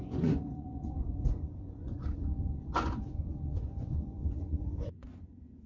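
Knocks and clicks of a rubber fuel hose being forced by hand onto a new end fitting that is too large for it, with two sharp knocks about a second and about two and a half seconds in and a fainter one between. A steady low drone runs underneath and cuts off near the end.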